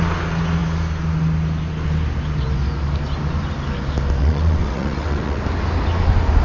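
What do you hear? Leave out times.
Road traffic going by.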